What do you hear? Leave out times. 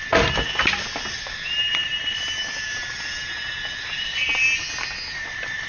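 Tropical forest ambience.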